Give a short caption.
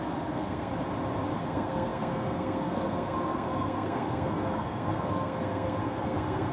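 Long WAG9-hauled freight train of BCNA covered wagons rolling steadily by at a distance: a constant rumble of wagons with a steady high whine over it.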